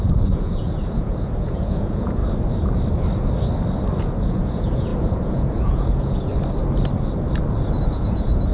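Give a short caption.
Outdoor ambience: a steady high-pitched insect drone, with low rumble on the microphone and a few faint chirps.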